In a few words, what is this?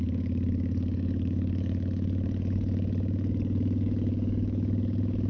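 motorcycle engine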